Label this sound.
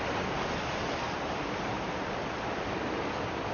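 ocean waves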